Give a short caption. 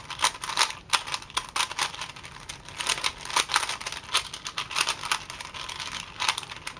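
Plastic 4x4x4 speed cube being turned rapidly during a timed solve: dense runs of clicking and clacking as the layers snap round, in quick bursts with short pauses between them.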